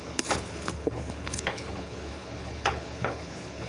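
A wooden rolling board being used to roll out rice-flour dough thinner: a few irregular light clicks and taps, over a low steady hum.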